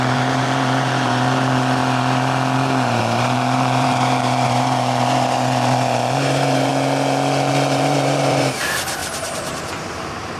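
Dodge Ram dually's 5.9 L Cummins turbo-diesel straight-six pulling hard under load. It holds a steady high-revving note, dips briefly in pitch, then rises, and cuts off sharply about eight and a half seconds in as the load comes off.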